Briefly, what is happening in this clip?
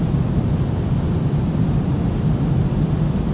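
Steady pink noise: an even, unbroken rush, strongest in the low range, with no changes.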